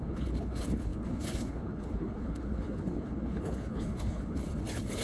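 Steady low hum inside a stationary car's cabin, from the car running, with a few faint clicks and rustles as an iced drink in a plastic cup is handled and sipped through a straw.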